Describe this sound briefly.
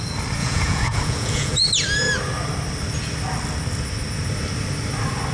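Handler's whistle commands to a working stock dog.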